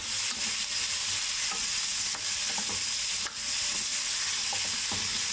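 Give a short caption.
Bell peppers, onions and carrots sizzling in hot oil in a wok as they are stir-fried with a spatula, with a few sharp scrapes and clicks of the spatula against the pan.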